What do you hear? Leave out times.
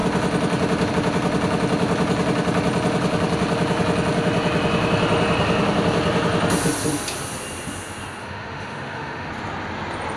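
A large engine running steadily with an even throbbing beat.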